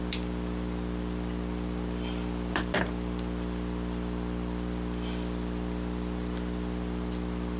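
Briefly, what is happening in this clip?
Scissors cutting craft foam.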